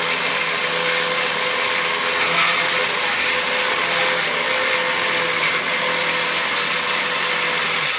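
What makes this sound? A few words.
coffee grinder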